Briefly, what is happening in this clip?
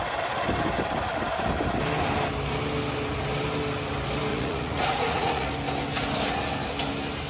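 A Forestwest 120mm wood chipper's 15 hp petrol engine runs steadily.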